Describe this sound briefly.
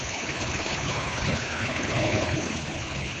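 Heavy rain falling steadily on a wet paved street. Vehicles pass on the wet road.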